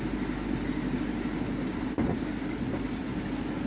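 A steady low mechanical rumble, like an engine idling, with a single sharp knock about two seconds in.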